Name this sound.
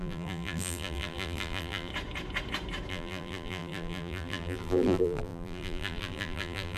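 dog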